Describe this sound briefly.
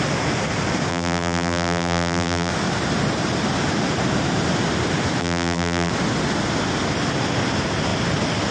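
Rain-swollen waterfall in spate: a torrent of muddy floodwater rushing down a rocky slope in a loud, steady, unbroken rush.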